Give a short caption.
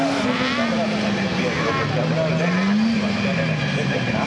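2006 Honda CBR600RR's inline-four engine revving up and dropping back again and again as the bike accelerates and brakes between tight turns.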